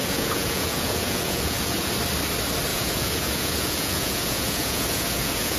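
Waterfall plunging onto rocks and the stream rushing below it: a loud, steady roar of water with no breaks.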